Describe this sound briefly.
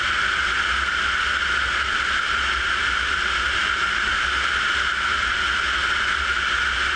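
TP 100 turboprop engine and propeller of an RV-10 running steadily in cruise flight, heard from a wing-mounted camera: a steady high turbine whine over a low rumble of propeller and wind noise.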